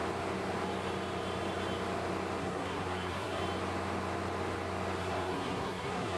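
Diesel train idling while stopped, a steady engine hum that holds one even pitch.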